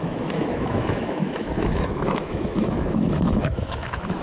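Sea water washing and sloshing against the rocks, with wind on the microphone, swelling louder about three seconds in, with a few sharp clicks.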